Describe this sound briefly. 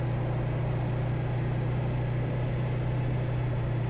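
A vehicle engine running steadily with a low drone.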